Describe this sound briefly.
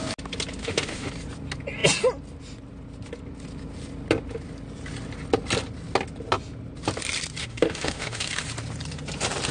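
A car's cabin: first a low steady hum with scattered clicks and knocks.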